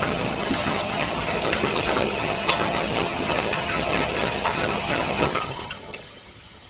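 A steady mechanical hum and buzz from a small motor-driven machine, which cuts off about five and a half seconds in.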